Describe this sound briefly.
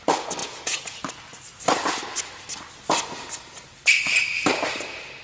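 Tennis rally on an indoor hard court.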